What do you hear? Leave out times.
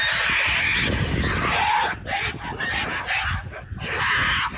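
Mountain gorillas screaming harshly during a fight between two silverbacks.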